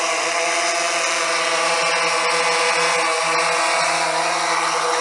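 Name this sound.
drone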